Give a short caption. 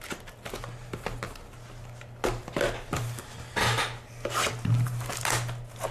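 Plastic wrap crinkling and tearing and cardboard card boxes knocking and sliding as a trading-card hobby box is opened and its mini-boxes are unwrapped, in irregular rustles and taps over a steady low hum.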